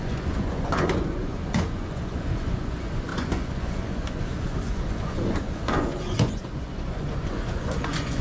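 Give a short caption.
Airport baggage carousel running with a steady low rumble, with scattered knocks and thuds of suitcases being dropped onto and pulled off the belt.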